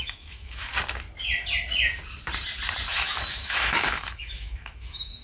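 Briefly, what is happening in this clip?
Small birds chirping intermittently in the background.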